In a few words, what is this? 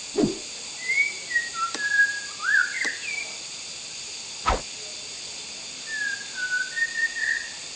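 songbird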